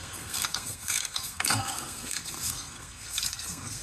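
Hand ratchet clicking in short, irregular runs of sharp ticks as a 10 mm ignition coil pack bolt is snugged down by hand.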